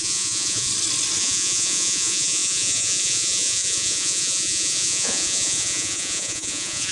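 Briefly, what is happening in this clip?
Kitchen tap running into a steel pot of crabs, the water stream splashing steadily.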